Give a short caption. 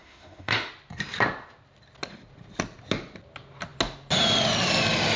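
Wooden board knocked and clamped into a plastic pocket-hole jig, a series of sharp knocks and clicks.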